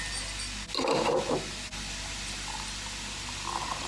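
Metal tea infuser clinking against a glass mug, followed by a second clatter about a second in. Near the end, hot water is poured from a kettle into the glass mug, faintly.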